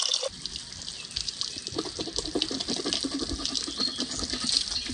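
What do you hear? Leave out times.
Water streaming from a hose onto a large whole fish as it is washed and cleaned on a wooden table. The steady rush of water changes abruptly in loudness a few times.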